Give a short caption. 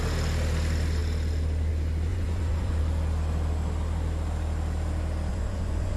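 Cummins ISC inline-six diesel engine of a school bus idling steadily with a deep, even hum, running again after an emergency-door start-interrupt wire was grounded.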